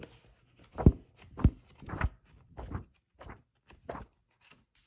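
A series of soft thumps, roughly evenly spaced at about two a second.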